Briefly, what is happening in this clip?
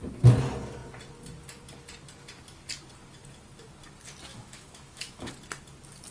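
Close-up eating sounds.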